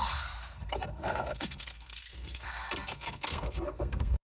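Small metal pieces jangling and clinking, with scattered clicks and rattles, cutting off abruptly near the end. A brief falling voice sound comes at the very start.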